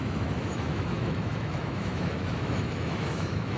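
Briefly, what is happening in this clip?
Loaded oil tank wagons of a freight train rolling past: a steady rumble of steel wheels on rail, with brief high wheel squeals now and then.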